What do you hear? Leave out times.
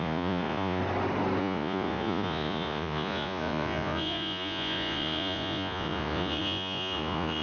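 Busy city road traffic with frequent short horn toots.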